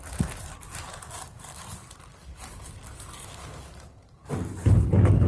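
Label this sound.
crunching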